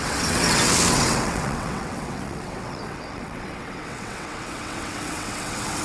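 A car driving past on the road: tyre and engine noise swells to a peak about half a second in and fades away. Near the end a bus approaching grows louder.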